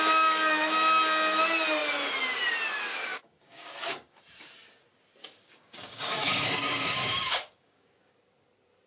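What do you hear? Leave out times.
Handheld electric router running on wood.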